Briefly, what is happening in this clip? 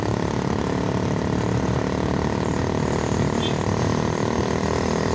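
Steady driving noise from a moving vehicle in town traffic, engine and road noise together.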